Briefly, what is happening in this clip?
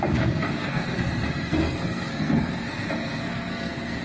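Hitachi Zaxis 210F hydraulic excavator's diesel engine running steadily while it works, loading a dump truck.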